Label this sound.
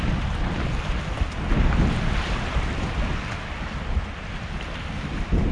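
wind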